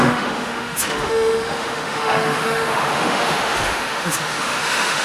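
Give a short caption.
Caterpillar excavator demolishing a building.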